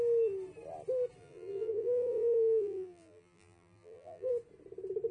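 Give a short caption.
Puter pelung, a long-cooing breed of domesticated Barbary dove, cooing over and over.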